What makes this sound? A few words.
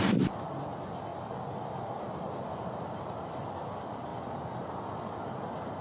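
bird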